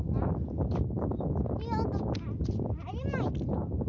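Gulls giving mewing, cat-like calls that rise and fall in pitch, one about two seconds in and another about three seconds in, over a steady rumble of wind on the microphone.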